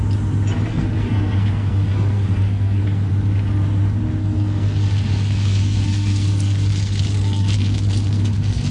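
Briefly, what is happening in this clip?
Caterpillar excavator's diesel engine running with a steady drone, heard from inside the cab, while the hydraulics work the bucket through loose rock. Three bursts of hiss come and go over it.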